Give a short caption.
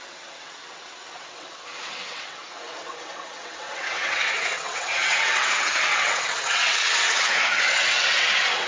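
Model train running along the track, heard close up.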